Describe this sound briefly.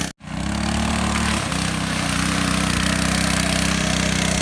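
A KT196 go-kart's 196cc single-cylinder engine runs steadily as the kart churns through shallow muddy water.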